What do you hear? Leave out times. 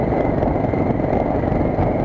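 Suzuki DR 600's air-cooled single-cylinder four-stroke engine running at a steady road speed, mixed with wind noise on the microphone. The level holds even throughout, with no gear changes or sudden events standing out.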